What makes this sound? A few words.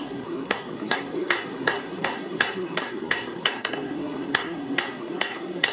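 hammer on anvil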